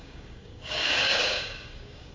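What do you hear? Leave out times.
A woman's audible mouth breaths.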